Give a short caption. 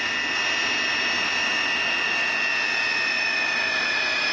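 Jet aircraft engines running with a steady roar and a high whine.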